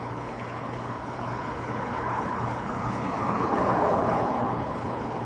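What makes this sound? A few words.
air horn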